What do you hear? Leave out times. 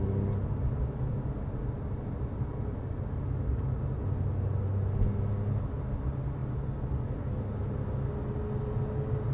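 Engine drone and tyre rumble inside a Porsche 911's cabin at steady highway cruise, the engine note drifting slightly up and down.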